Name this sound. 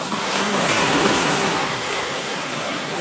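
lake waves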